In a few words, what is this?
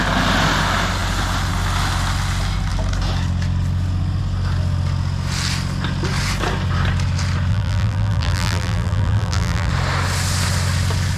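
gravel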